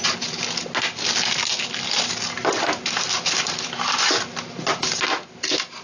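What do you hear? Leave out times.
Paper and cardboard packaging crinkling and tearing as engine main bearing shells are unpacked by hand, with scattered sharp clicks.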